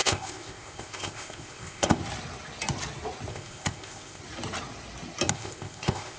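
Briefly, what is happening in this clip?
Sauce sizzling in a frying pan while battered fried shrimp are stirred with chopsticks and a spoon.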